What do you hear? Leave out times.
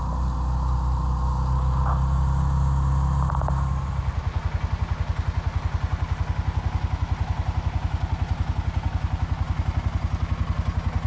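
Motor vehicle running with a low engine rumble and a few sharp knocks and rattles.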